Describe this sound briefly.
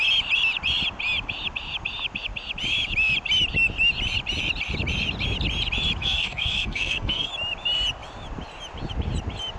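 Ospreys calling.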